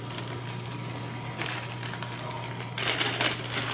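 Small clear plastic bag of spacers being handled, crinkling, with a short crackle partway through and louder crinkling from about three seconds in.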